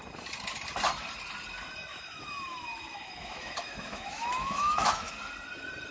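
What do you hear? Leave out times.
Police car siren wailing.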